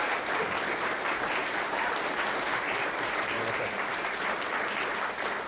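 A crowd of guests applauding steadily, many hands clapping at once.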